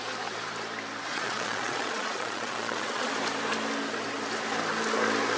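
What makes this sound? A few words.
motorboat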